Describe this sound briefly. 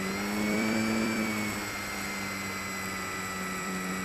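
Airflow rushing over the wing-mounted 808 #16 keychain camera as the HobbyKing Walrus glider glides with its motor off.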